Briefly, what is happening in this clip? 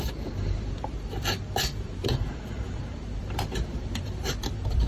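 Single-edge razor blade scraping and cutting at a thin plastic model part, with faint, irregular scratches and small clicks from the blade and handling.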